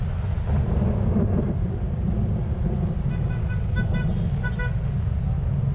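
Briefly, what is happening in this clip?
Heavy typhoon rain pouring onto a flooded city road as motorcycles, buses and cars drive through the water, with a deep steady rumble of traffic.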